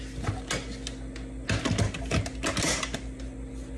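Handling a food processor before blending: a series of about six sharp plastic clicks and knocks, spread unevenly, with a faint steady hum beneath.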